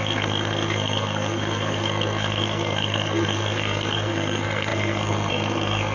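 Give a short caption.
A Massey Ferguson 240 tractor's three-cylinder diesel engine runs steadily while driving on the road, pulling a trolley loaded with sugarcane.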